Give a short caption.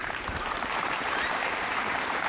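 Audience applauding, starting at once, holding steady.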